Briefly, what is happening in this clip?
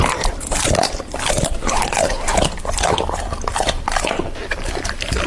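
Dog eating raw chicken.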